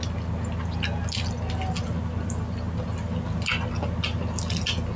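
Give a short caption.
Close-miked wet eating sounds: irregular sticky clicks, lip smacks and sauce squelches as saucy spicy chicken feet are chewed and pulled apart by hand, over a steady low hum.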